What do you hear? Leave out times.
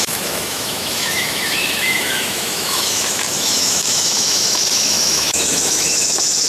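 Forest songbirds singing.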